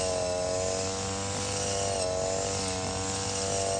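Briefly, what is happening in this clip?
Engine brush cutter idling steadily.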